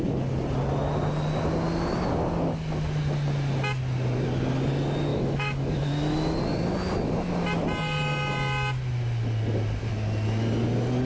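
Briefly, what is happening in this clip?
Kawasaki Z1000SX inline-four motorcycle engine under way, its revs rising and falling again and again as the rider accelerates and eases off, over a steady rush of wind.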